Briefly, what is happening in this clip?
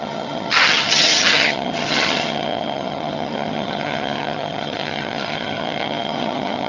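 Diesel freight locomotives moving slowly past, a steady engine drone with high whining tones over it. Short, loud hissing bursts break in several times.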